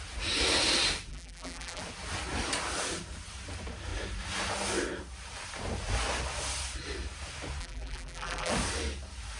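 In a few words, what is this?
breathing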